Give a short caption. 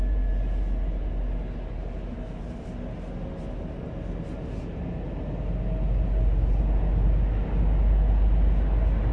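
Cab-interior drive noise from a Scania P280 truck running on biogas: a steady low engine and road rumble.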